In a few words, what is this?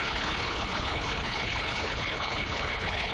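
tractor engine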